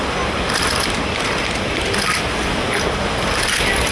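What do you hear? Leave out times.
Press camera shutters clicking in several short rapid bursts.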